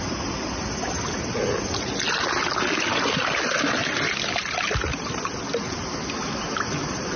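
River water running steadily. From about two and a half to four and a half seconds in there is a louder stretch of splashing and trickling water, followed by a few light knocks.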